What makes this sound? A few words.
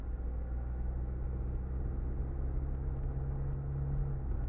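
van engine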